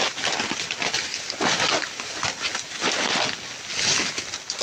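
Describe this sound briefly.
Footsteps crunching and rustling through dry leaves and undergrowth, in irregular strokes with a few louder crunches.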